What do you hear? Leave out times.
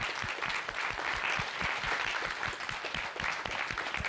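Audience applause: many people clapping steadily together.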